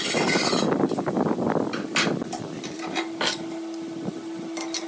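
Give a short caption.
A hand file rasping in uneven strokes across the edge of a steel brake-disc axe head.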